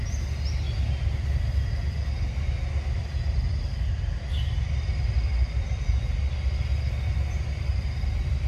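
Outdoor forest ambience: a steady low rumble with a faint, constant high-pitched insect drone above it, and a few short chirps near the start and again about halfway through.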